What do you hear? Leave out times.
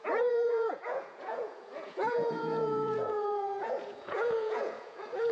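Bear hounds baying: long drawn-out bawls, four of them, broken up by shorter chopping barks. The hounds are striking on a bear's scent.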